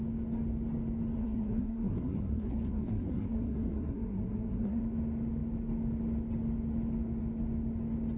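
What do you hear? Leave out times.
Cabin noise of a Boeing 737 MAX in flight: its CFM LEAP-1B jet engines and the airflow make a steady drone with a constant hum.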